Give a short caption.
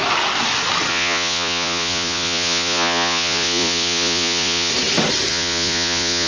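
A steady rushing hiss, like water or steam, with a few knocks and clatters from kitchen work.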